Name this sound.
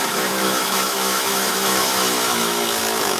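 power ratchet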